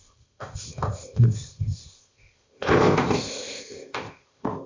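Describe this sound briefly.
Front-loading washing machine drum tumbling a jacket through soapy water in the wash cycle: water sloshing and splashing in irregular bursts, with a few short knocks.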